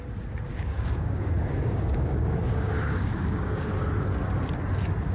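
Handheld percussion massage gun running, its head pressed against a person's body, giving a dense, low, buzzing rumble with a faint steady motor tone above it.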